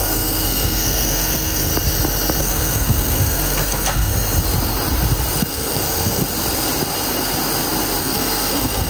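Electric nebulizer compressor running with a steady mechanical drone, pushing medicine mist into a child's face mask.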